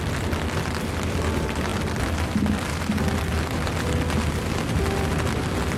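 Steady crackling rush of wind buffeting the microphone over a low rumble, with one short low bump about two seconds in.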